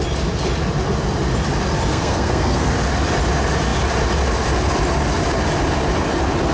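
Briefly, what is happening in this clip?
BNSF double-stack intermodal freight train passing close by.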